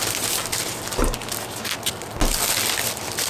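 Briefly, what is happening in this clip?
Clear plastic bag crinkling and crackling as a photo print is handled and pulled out of it, in quick irregular rustles.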